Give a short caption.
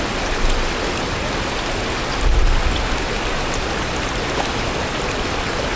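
Eurasian sparrowhawk calling in quick runs of short, sharp notes, repeated in bouts, over low rumbles.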